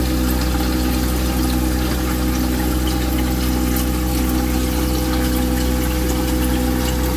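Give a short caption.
Aquarium water pump humming steadily, with water flowing through the tank's PVC return pipe; one tone in the hum wavers on and off.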